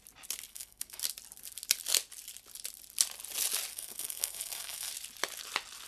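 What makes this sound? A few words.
plastic wrapper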